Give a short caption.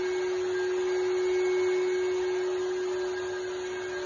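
Handheld corded electric disinfectant sprayer running steadily, its motor a continuous high hum with a hissing spray.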